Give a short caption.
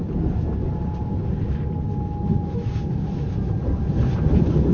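Passenger train running at speed, heard from inside the carriage: a steady low rumble of the wheels on the rails.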